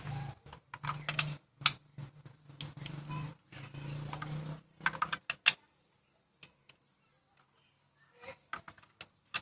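A click-type torque wrench ratchets a spark plug down into an aluminium-head Gamma 1.6 engine, making a run of sharp metallic clicks. A few louder clicks come just before five and a half seconds in, the wrench's release click that signals the set torque (about 14 to 24 Nm) has been reached. A few light clicks follow.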